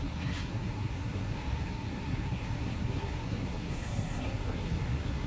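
Steady low road and engine rumble inside a moving car's cabin, with a brief high hiss about three and a half seconds in.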